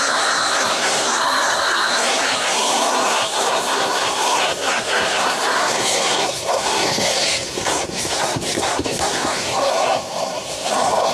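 Vacuum cleaner running, its crevice nozzle sucking over an Alcantara car seat and down along the seat rail. The hiss comes on abruptly and rises and falls as the nozzle moves and presses against the upholstery.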